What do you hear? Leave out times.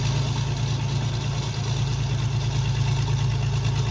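Engines of a mud-suction dredge boat and a tracked excavator running steadily at an even speed, with no revving.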